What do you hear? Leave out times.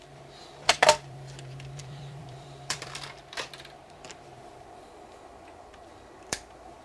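A laptop being closed and handled on a workbench: sharp clicks and knocks.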